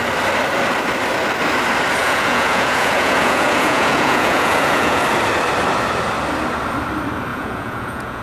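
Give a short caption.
A KiHa 261 series diesel limited express runs through the station at speed.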